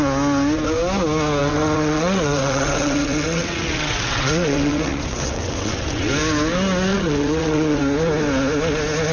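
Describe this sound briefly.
KTM 250 SX single-cylinder two-stroke motocross engine under hard riding, revving up and dropping off again and again as the throttle is worked through bends and jumps. It is heard from on board the bike.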